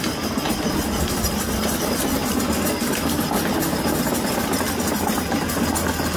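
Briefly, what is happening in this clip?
Battery-powered ride-on toy Jeep driving over paving tiles: a steady rolling rattle and clatter of its plastic wheels over the tile joints, with the hum of its electric drive motors.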